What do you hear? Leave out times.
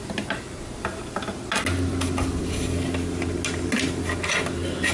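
Light clicks, taps and knocks of pressed-steel Tonka toy parts being handled and fitted together on a tabletop.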